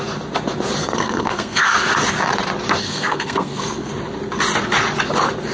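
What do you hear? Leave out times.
Paper rustling and crackling as a picture-book page is turned by hand, in two bursts.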